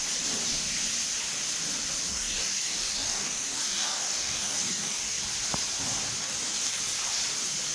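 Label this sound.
hiss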